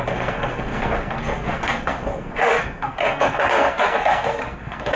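Handling noise from a Nerf blaster and its packaging: a quiet stretch, then from about halfway a run of short rustles and plastic clacks as the blaster is moved about.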